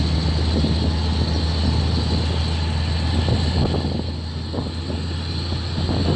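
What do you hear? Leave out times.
Truck engines at road speed heard from a moving vehicle.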